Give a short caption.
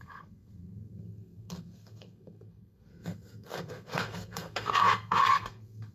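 Kitchen knife sawing and slicing through a brinjal (eggplant) on a plastic cutting board.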